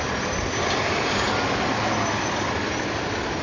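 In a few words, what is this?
bus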